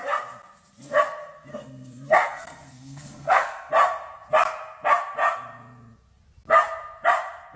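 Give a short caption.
A dog barking repeatedly at a polar bear, in runs of several sharp barks with short pauses between them.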